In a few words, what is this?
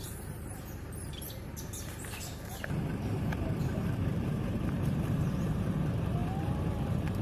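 leaves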